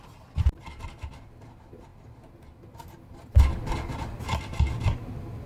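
Handling noises of an FMS FCX24 1/24-scale RC crawler truck on a silicone bench mat: a soft knock just under half a second in, then a louder thump a little past halfway followed by rubbing and small clicks as the truck is pressed and moved.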